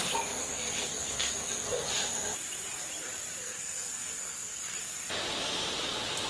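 Garden ambience with a steady high-pitched insect drone. A sharp click comes just after the start. The background shifts abruptly twice and ends as an even hiss.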